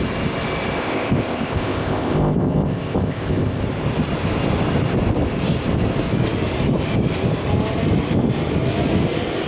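GE ES44C4 diesel-electric locomotive, with its V12 four-stroke engine, running as the freight train rolls slowly toward the listener, giving a steady low rumble.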